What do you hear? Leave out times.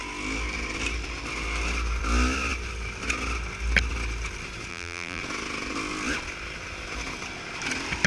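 Dirt bike engine revving up and down while riding off-road.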